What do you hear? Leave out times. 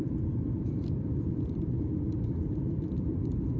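Steady drone of a Boeing 737's jet engines and the rushing air, heard inside the cabin while the airliner climbs after takeoff.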